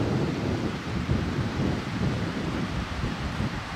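Outdoor wind buffeting the microphone over the wash of small waves on a sandy beach, an uneven low noise with no distinct events.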